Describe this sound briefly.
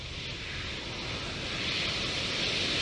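Lilium 5th-generation demonstrator eVTOL's electric ducted fans at vertical lift-off.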